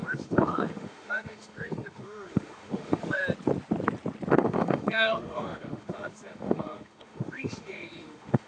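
Men talking in conversation, with wind on the microphone, and a single sharp knock about eight seconds in.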